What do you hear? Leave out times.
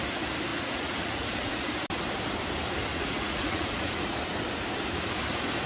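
Steady rushing of a waterfall, an even hiss of falling water.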